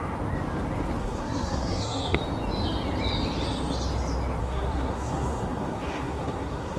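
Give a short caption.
Small songbirds chirping and calling over a steady outdoor background hiss.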